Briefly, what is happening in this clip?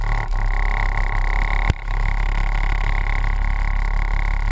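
Jeep Scrambler engine running steadily as the Jeep creeps forward over rock to a creek crossing, picked up by a camera on its hood, with the creek's rapids rushing alongside.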